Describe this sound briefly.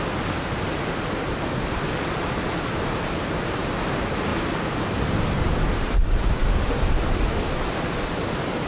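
Torrential rain pouring down in a steady, dense hiss.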